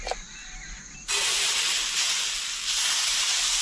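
Spinach and moong dal dosa batter hitting a hot iron tawa: a sudden loud sizzle about a second in that keeps hissing steadily as the batter is spread.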